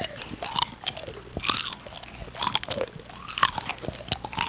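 Crunching and chewing of a dry, uncooked Maggi instant noodle block bitten raw: a dense run of irregular sharp cracks and crackles.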